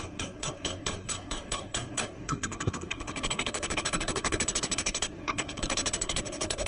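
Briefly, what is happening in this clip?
Hammer tapping in quick runs on a used HSS lathe-tool bit, driven like a chisel down the bore of a metal tube clamped in a bench vise to cut a rifling groove.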